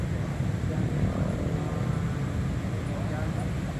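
A steady, uneven low rumble of outdoor noise, with faint distant voices in the second half.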